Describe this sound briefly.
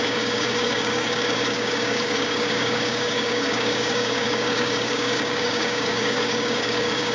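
Clausing metal lathe running steadily at 360 RPM while a pinch-type knurling tool rolls a medium diamond knurl into the spinning rod under power feed. It is a loud, even machine hum with a steady whine whose pitch does not change.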